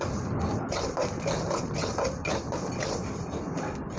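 Metal spatula stirring and scraping pearl millet grains around a dry iron kadhai as they roast, the grains rustling with a sharp scrape about every half second, fewer strokes near the end.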